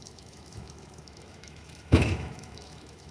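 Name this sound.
fish handling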